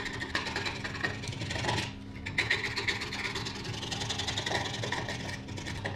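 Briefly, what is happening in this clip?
A thin metal scraper blade scraping rust and old paint off a rusty steel oven plate in repeated strokes, stripping it down to bare metal.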